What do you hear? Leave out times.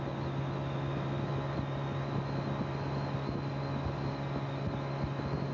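Honda CG 125's single-cylinder four-stroke engine running steadily at a cruise of about 85 km/h, with wind rushing over the microphone.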